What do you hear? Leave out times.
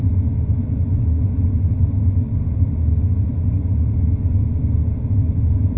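Boeing 737-800 cabin noise at a window seat on descent: a steady low rumble of airflow and the CFM56-7B engines, with a faint steady hum above it.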